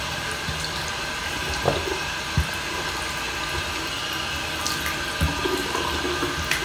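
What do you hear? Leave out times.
Bathroom sink tap running steadily into the basin, with a few small clicks and splashes.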